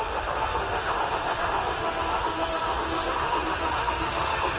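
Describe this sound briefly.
HO-scale model train running on the layout's track: a steady, even running noise with no clear beat, growing gradually louder.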